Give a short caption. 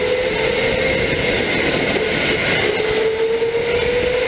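Electric go-kart motor whining, its pitch climbing with speed and dropping sharply several times as the kart slows for corners, over steady wind and tyre rush on an onboard microphone.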